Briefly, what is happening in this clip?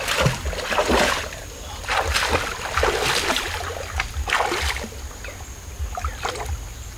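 River water splashing and sloshing as a person wades through a shallow river, in irregular strokes.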